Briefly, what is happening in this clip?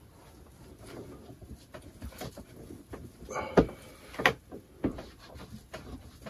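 Scattered light knocks, clicks and rubbing from a hand working over a model railroad layout at uneven intervals.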